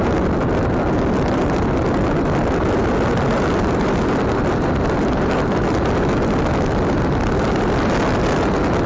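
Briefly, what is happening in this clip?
Land Rover Discovery 2 driving on a paved road, heard by the open window: steady, very loud wind buffeting the microphone over the engine and tyre noise.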